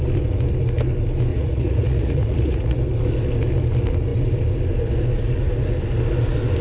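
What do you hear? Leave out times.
Steady wind rumble and road vibration on the microphone of a camera carried on a moving road bicycle.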